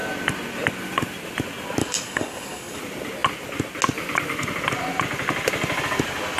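Pestle pounding in a small stone mortar, a run of short knocks about two to three a second, with a couple of sharper, louder cracks mixed in.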